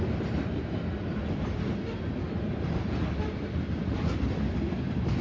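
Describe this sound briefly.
Freight cars of a manifest train rolling past: a steady rumble of steel wheels on rail with the clickety-clack of wheels over rail joints.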